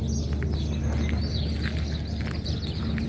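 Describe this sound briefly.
Many small birds chirping in quick, short calls over a steady low hum.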